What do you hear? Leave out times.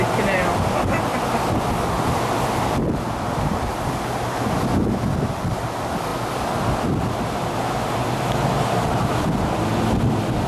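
Wind rushing on the microphone with steady water noise.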